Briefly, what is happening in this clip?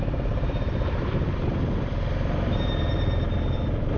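Road traffic with motorcycles and cars passing, a loud steady rumble throughout.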